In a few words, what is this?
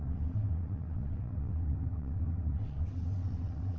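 ship machinery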